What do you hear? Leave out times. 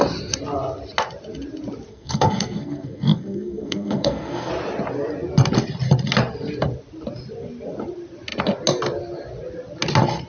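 Sharp clicks and short scrapes of a steel setting tool on the silver bezel of a ring held in a wooden ring clamp, as the bezel is pressed down around the stone.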